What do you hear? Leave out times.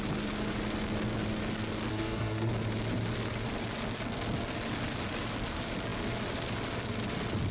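Heavy wind-driven rain pelting the windshield and body of a moving car, heard from inside the cabin as a loud, steady rush over the low drone of the car on the wet road.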